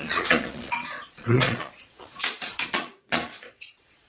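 Metal spoons and chopsticks clinking and scraping against bowls during a noodle meal: irregular light clicks, thinning out in the last second or so.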